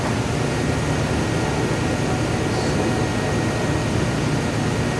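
Grizzly G4003G gearhead metal lathe running steadily with no cut being made, its headstock gears and motor giving a steady hum with a faint high whine, at a lower spindle speed just selected.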